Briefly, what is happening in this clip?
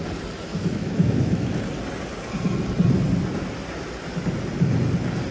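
Storm soundtrack over loudspeakers.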